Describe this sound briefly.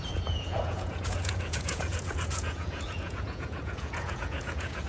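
A dog panting close by in quick, even breaths, in two spells.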